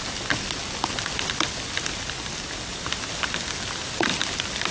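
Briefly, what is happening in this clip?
Irregular light pattering: scattered sharp ticks, uneven in loudness and spacing, over a faint steady hiss.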